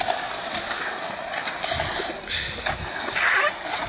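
Skateboard wheels rolling over the concrete of a skatepark bowl, with a few sharp clicks scattered through and a louder rush of noise about three and a half seconds in.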